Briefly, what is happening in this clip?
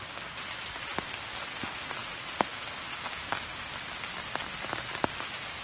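Steady rain falling in hardwood woods.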